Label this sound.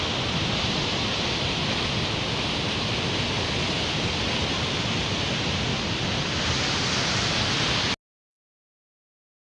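waterfall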